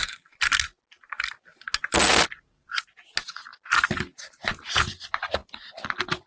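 Hard plastic toy train engines clicking, tapping and rattling as they are handled and turned over, with one louder burst of noise about two seconds in.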